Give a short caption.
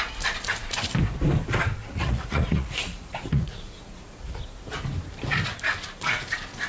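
A dog panting in short, quick breaths.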